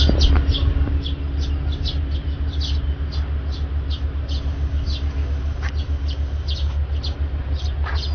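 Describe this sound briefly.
Small birds chirping in many short, high calls, over a steady low rumble.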